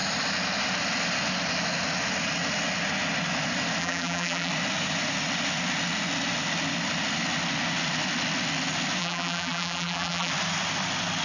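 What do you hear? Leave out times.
Pilatus PC-12 single-engine turboprop taxiing, its engine running steadily: a high, even turbine whine over a low propeller drone.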